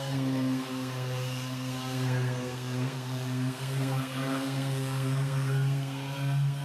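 Bosch GEX 125-1 AE random orbit sander running while sanding a pine board: a steady motor hum with many evenly spaced overtones, swelling and dipping slightly in loudness as the pad is moved over the wood.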